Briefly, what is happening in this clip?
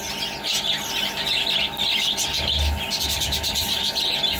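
A flock of budgerigars chirping and chattering in a dense, continuous chorus.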